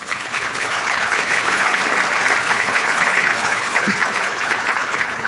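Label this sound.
applause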